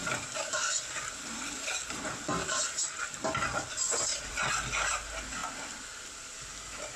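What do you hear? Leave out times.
Metal spoon scraping and clinking against a metal saucepan while stirring onions fried in olive oil with ground turmeric and coriander, over a steady sizzle of the hot oil.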